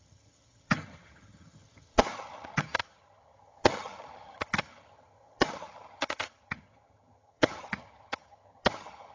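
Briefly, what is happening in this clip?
World-Class Fireworks 'Land of the Free' consumer firework cake firing shot after shot.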